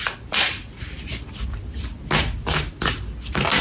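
A deck of tarot cards shuffled hand to hand: faint, irregular flicks and slides of cards, with a sharper snap about half a second in.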